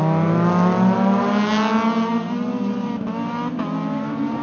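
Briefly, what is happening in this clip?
Several STC-1600 rallycross cars, among them a Škoda Fabia Mk1, racing at high revs, their engine notes climbing and dropping over and over through gear changes and lifts.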